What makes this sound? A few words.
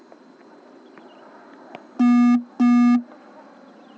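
horn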